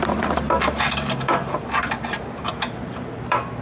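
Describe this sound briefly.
Irregular light metallic clicks and taps from the throttle linkage and cable on a 1952 Harley-Davidson panhead's Linkert carburetor being worked and adjusted by hand, while the throttle's return is being set.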